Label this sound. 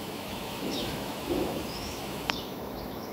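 bird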